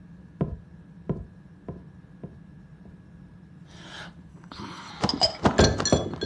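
Footsteps on a ship's steel deck: five evenly spaced knocks, fading, over a faint steady high whine. From about four and a half seconds in, a rapid run of clicking and clattering.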